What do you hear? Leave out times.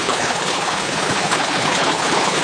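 Steady rain falling.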